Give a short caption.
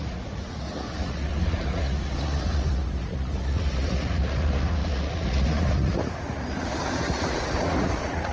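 Wind buffeting the microphone over choppy water lapping at the shore.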